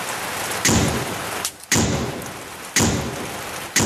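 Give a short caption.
A steady rain-like hiss.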